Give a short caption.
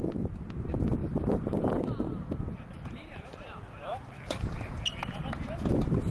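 Indistinct voices over a steady low rumble.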